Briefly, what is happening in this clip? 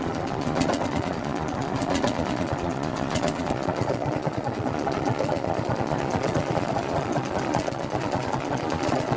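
Vintage tractor engine running with a rapid, even beat.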